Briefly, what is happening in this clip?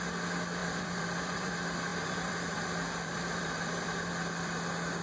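Jet airliner taxiing, heard from inside the passenger cabin.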